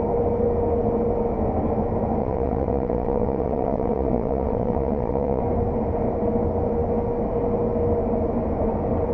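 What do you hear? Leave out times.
Claas Lexion 600 TT combine harvester working under load while harvesting, heard from inside the cab: a steady deep drone of engine and threshing machinery with a constant whine on top.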